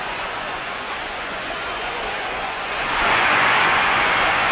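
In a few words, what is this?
crowd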